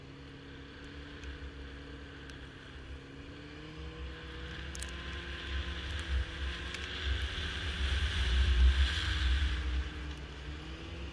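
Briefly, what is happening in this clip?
Yamaha snowmobile running along a trail over a constant low rumble.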